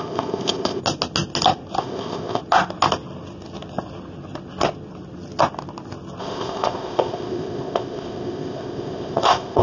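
Cardboard box of a small Lego set being pried and torn open by hand: a string of sharp, irregular snaps and cracks as the flap gives and the cardboard rips, with a quick cluster near the end.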